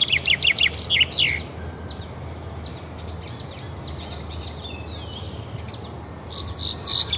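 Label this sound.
songbird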